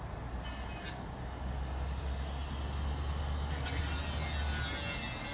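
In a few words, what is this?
traffic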